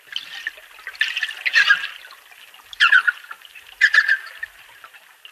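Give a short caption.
Amazon river dolphins calling: five short bursts of high-pitched calls with pauses between them.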